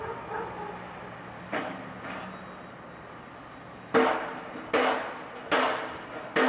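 Loud metallic strikes, a hammer on metal, begin about four seconds in. They come evenly a little under a second apart, each ringing briefly before it fades.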